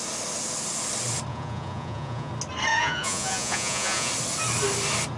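Airbrush spraying glossy black paint through a stencil onto a lure: a steady hiss that stops about one and a half seconds in, then starts again about three seconds in. A low hum fills the pause, and a short louder sound breaks in about three seconds in.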